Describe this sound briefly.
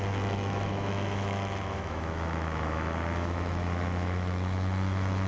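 Paramotor engine and propeller running at high power.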